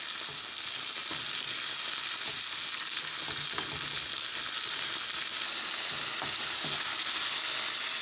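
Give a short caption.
Fava beans frying in a pan with a steady high sizzle, stirred with a wooden spatula that scrapes and knocks against the pan now and then.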